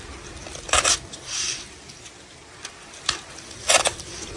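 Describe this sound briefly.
Paper deer tag being cut with a small knife and handled.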